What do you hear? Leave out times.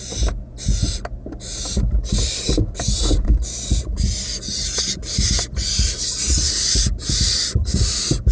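Barn owl nestlings' food-begging calls.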